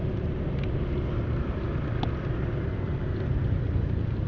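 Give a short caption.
Honda Vario 125 scooter riding along with its engine running steadily under a constant rush of wind and road noise.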